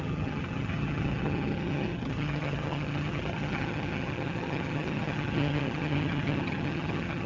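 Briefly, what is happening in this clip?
Suzuki motorcycle engine running while the bike rides a rough gravel trail, over a steady rush of noise.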